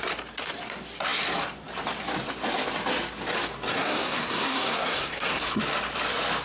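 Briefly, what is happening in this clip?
Aerosol can of black spray paint hissing.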